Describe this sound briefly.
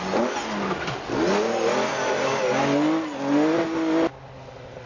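Rally cars driven hard on a gravel forest stage, one after another. Their engines rev up and down, the pitch climbing and dropping back again and again with each gear change and lift-off through the bends.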